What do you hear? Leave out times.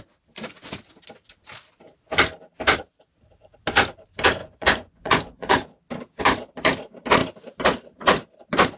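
Hammer tapping a centre punch into a square metal pipe, marking the hole spots for drilling.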